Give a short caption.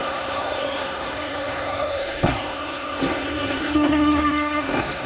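Vertical clothes baler's hydraulic power unit running with a steady hum while its lifting chamber is raised off the finished bale.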